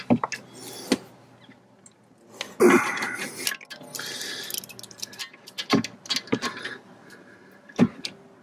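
Socket ratchet and open-end wrench on a brake caliper bolt being loosened: scattered metal clicks and clinks of the tools, with a louder handling knock and rustle about two and a half seconds in.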